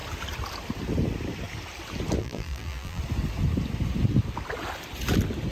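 Wind buffeting the microphone: an irregular low rumble that swells and eases in gusts.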